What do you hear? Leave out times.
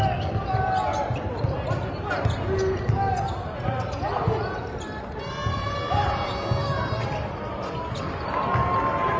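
Arena sound of a basketball game in play: a ball being dribbled on a hardwood court, with repeated short bounces, over indistinct crowd and player voices.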